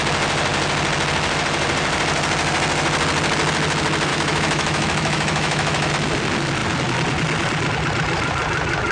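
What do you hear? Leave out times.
Diesel engine of a concrete mixer-pump machine running steadily at a constant speed, with a rapid, even pulsing beat, just after being started.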